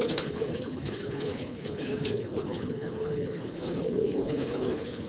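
Domestic pigeons cooing, many low overlapping coos making a steady background murmur, with a few light clicks near the start and again near the end.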